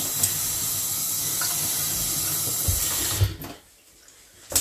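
Kitchen tap running into a stainless-steel sink as the cleaver is rinsed, with a couple of dull knocks. The water stops suddenly about four seconds in, and a single sharp click follows.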